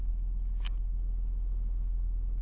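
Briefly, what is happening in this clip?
Steady low rumble of a car idling, heard from inside the cabin.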